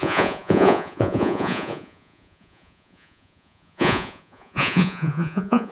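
Akita huffing and snuffling in quick noisy bursts while playing with a plush toy, then quiet for about two seconds. A single thump about three and a half seconds in, followed by more huffing and low grumbles near the end.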